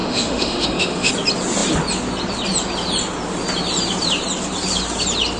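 Newly hatched Kadaknath chick peeping: a rapid run of short, high-pitched, falling peeps, several a second.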